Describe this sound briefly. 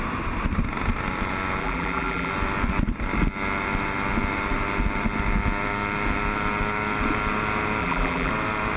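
Small 60/80cc motorbike engine under way.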